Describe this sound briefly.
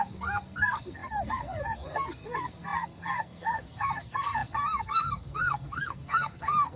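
Young pit bull puppies crying.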